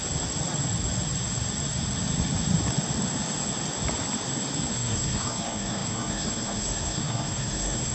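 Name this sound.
ambient noise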